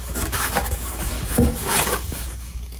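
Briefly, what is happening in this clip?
Cardboard box and foam packaging handled during unboxing: scattered knocks, thuds and rustling.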